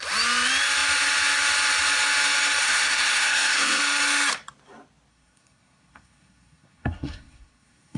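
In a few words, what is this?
drill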